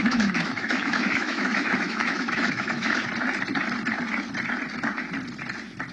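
Audience applauding, a steady patter of many hands that dies away near the end.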